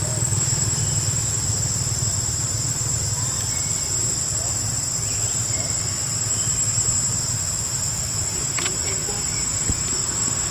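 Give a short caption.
Insects droning with a steady high pitch, over a low traffic rumble.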